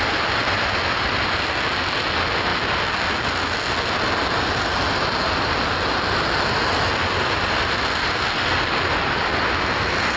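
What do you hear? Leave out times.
An RS-25 liquid-hydrogen and liquid-oxygen rocket engine firing steadily in a static test: a continuous, even rush of noise with a low rumble underneath, holding the same level throughout.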